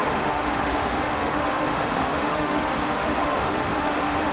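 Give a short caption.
Steady, loud drone of a ship's deck machinery, an even mechanical noise with several held hums in it.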